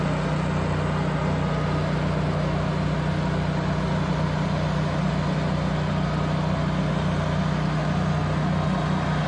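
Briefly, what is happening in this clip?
Diesel engine of a John Deere knuckleboom log loader running steadily while it handles logs, a constant low drone with no breaks.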